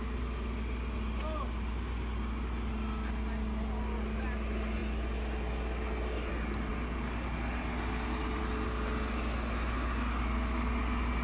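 Flatbed tow truck's engine running steadily, a low drone with a steady hum over it.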